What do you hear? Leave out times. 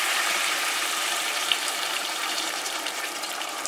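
Water poured in a steady stream into a pot of cooked-down goat curry, splashing over the meat, the stage where water is added so the curry can simmer.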